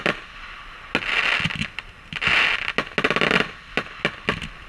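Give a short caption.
Fireworks going off one after another.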